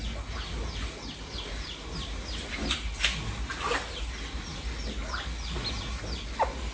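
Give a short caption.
Chickens clucking and chicks chirping in a pig pen.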